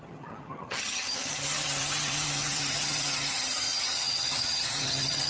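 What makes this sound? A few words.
jigsaw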